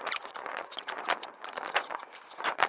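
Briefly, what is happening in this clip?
Dry, crumbly dirt and small stones being dug and scraped out of a hole by hand.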